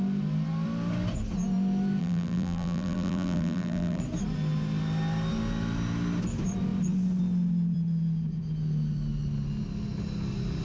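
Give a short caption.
Turbocharged engine of an Audi Quattro S1 E2 replica Group B rally car, heard from inside the cabin, pulling hard through the gears.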